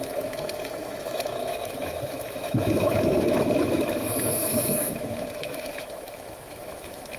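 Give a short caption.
Underwater sound of a scuba diver's regulator breathing.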